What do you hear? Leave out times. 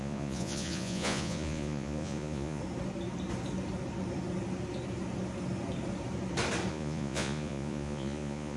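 Steady low roar and hum of commercial kitchen equipment around a large stainless steel stockpot heating on its burner, with a few scattered sharp clicks.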